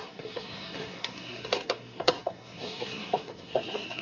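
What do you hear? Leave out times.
Hard plastic parts of a Miele canister vacuum's lid housing being handled and fitted together by hand: frequent irregular clicks, knocks and scraping, over a low steady hum.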